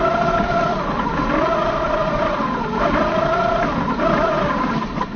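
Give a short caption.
Large RC car's motor and drivetrain whining, the pitch rising and falling again and again as the throttle changes, over a steady low rumble of the tyres running through snow.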